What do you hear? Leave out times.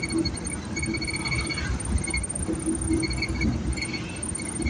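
Car in motion heard from inside the cabin: a steady low rumble of engine and road, with repeated runs of rapid, high-pitched chirps at one fixed pitch coming and going.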